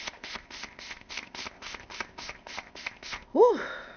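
Urban Decay All Nighter setting spray pumped in quick hissing spritzes, about four a second, which stop a little after three seconds in. Near the end comes a short voice sound that rises and falls in pitch.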